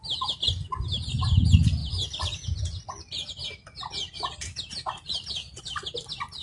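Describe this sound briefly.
Small flock of chickens at feed: young chicks peeping rapidly and almost without pause, hens clucking low, and beaks tapping on cardboard. Three brief louder rustles come through, likely wing flaps.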